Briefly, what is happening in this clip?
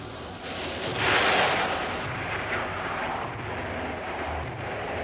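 Experimental noise piece from a sound-art cassette.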